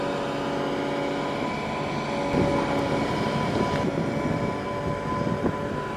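Diesel power pack of a Goldhofer PST/SL-E self-propelled modular trailer running steadily as the trailer creeps along under a heavy load, with a steady high whine over the engine drone. Rougher, uneven noise joins about two and a half seconds in.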